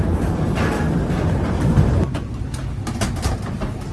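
Rolling suitcase wheels and footsteps rumbling over a jet-bridge floor, with small knocks over its seams. The rumble stops about halfway through, leaving a quieter steady hum with a few clicks as the walkers step aboard.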